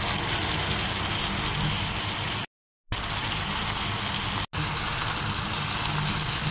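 Chicken pieces sizzling and bubbling in oil and their own juices in a frying pan, a steady hiss. The sound cuts out completely for about half a second a little before the middle, and drops out again for an instant about four seconds in.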